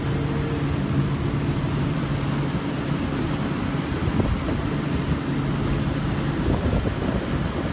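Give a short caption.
Wood chipper's engine running steadily.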